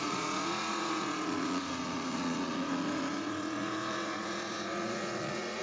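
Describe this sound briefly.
V8 engine of a hot-rodded International Harvester W-400 tractor running hard under load in a tractor pull.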